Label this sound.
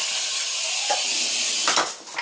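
hiss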